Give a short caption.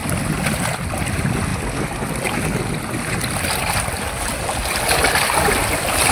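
Wind on the microphone and water lapping at the shore.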